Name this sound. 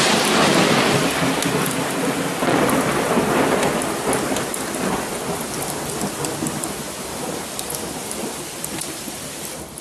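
thunder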